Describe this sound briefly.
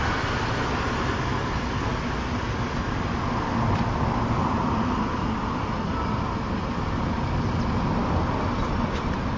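Street traffic: passing motor vehicles run steadily as a continuous rumble.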